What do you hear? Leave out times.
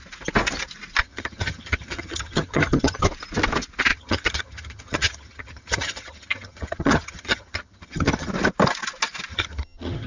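Hammer and pry bar knocking and clattering irregularly in wall demolition work, in quick runs of sharp blows with short pauses between.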